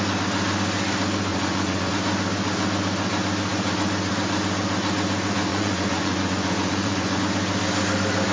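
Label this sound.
washing machine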